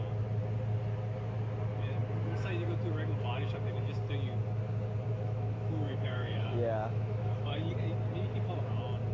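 Tow truck's engine idling with a steady low drone.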